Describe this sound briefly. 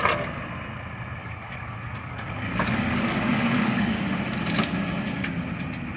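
Heavy vehicle engine revving up and falling back over and over, in clusters of quick swells with quieter gaps between them, with a few sharp cracks or knocks.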